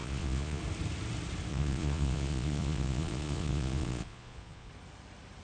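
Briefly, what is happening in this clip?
Motorhome driving on a wet road in falling sleet: a steady low rumble of engine and tyres under road and cabin hiss.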